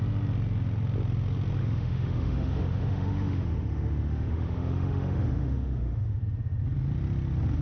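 ATV engines running, the pitch rising and falling as the throttle is worked during slow turns in mud.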